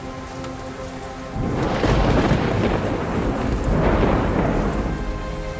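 Steady rain, with thunder breaking suddenly about one and a half seconds in and rumbling on in two swells for roughly three and a half seconds before easing back to the rain.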